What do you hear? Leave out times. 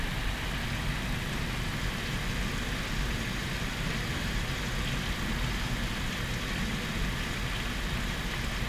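Steady rain noise from a gentle night thunderstorm.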